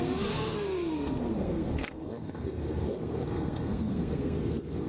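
Motorcycle engines running on the highway, their pitch rising and falling with throttle, over a steady rushing wind noise. The sound dips briefly about two seconds in.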